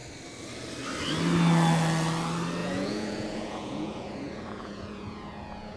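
Electric Hangar 9 P-47 Thunderbolt RC model on 4S with its stock 14x12 wooden propeller, making a fast low pass. The propeller whoosh and motor hum swell to their loudest about one and a half seconds in, then fade as it moves away. About a second after the peak the hum rises in pitch as the motor speeds up.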